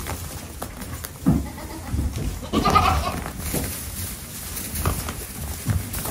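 Goat kids playing: hooves thumping and scuffling on a hay bale and a dirt floor, with a short bleat about three seconds in.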